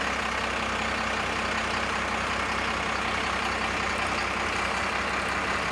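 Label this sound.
vehicle engine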